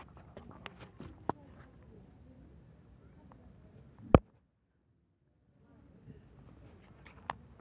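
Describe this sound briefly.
Night ambience of crickets: a steady high insect trill.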